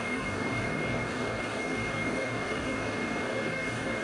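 Hot air gun of a Yihua 8786D rework station blowing steadily onto a circuit board to desolder a small transistor: a constant rush of air with a steady high whine.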